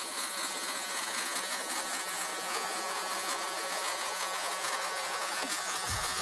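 Two DeWalt 20V cordless impact drivers running at once under heavy load, boring 1-inch self-feeding spade bits through stacked 2x4 lumber: a loud, steady mechanical rattle. A low rumble joins about six seconds in.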